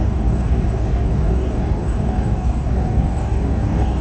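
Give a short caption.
Steady low rumble inside a semi-truck's cab at highway cruising speed: engine drone mixed with tyre and road noise, unchanging throughout.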